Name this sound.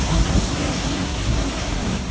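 ocean waves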